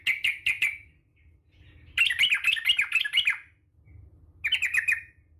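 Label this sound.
bulbul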